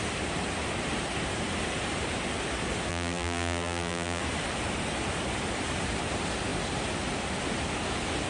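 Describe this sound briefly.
Steady, loud rush of white water cascading over rocks in a series of small falls.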